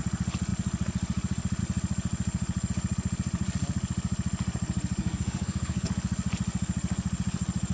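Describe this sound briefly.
An engine idling steadily: a low, even drone with a rapid regular pulse, with a thin steady high-pitched whine above it.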